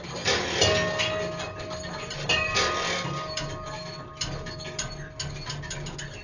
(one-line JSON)
{"title": "Kimberley Park, Falmouth, Cornwall, UK - Submarine Park Installation", "date": "2014-02-26 17:01:00", "description": "Really cool sounding interactive art installation in Kimberly Park called 'The Sub' it looked like it was made of parts from an old submarine.\nZoom H6n XY", "latitude": "50.15", "longitude": "-5.08", "timezone": "Europe/London"}